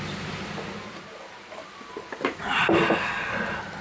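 A ceramic coffee mug and a thermos jug being handled on a table: a small click, then a sharp clink of the mug being set down about three seconds in, followed by a brief hiss.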